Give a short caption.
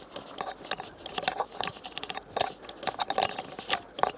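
Mountain bike rolling over a rough, overgrown track.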